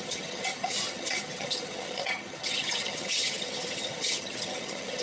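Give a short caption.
A thin stream of tap water running steadily onto a wooden cutting board and over a gutted red gurnard.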